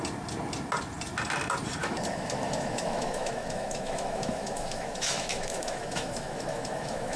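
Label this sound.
propane burner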